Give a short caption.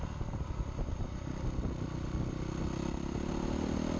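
Dirt bike engine running under way on a dirt trail, its revs rising and falling with throttle and gear changes.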